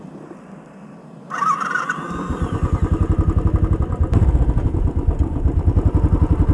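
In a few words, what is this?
motorcycle engine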